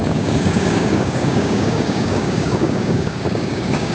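Strong waves breaking and washing in foam over a sandy shore, a steady rush of surf, with wind buffeting the microphone.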